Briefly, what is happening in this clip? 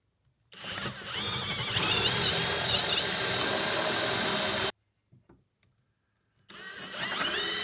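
Power drill boring dowel holes into a maple chair-leg blank with a twist bit. Two runs.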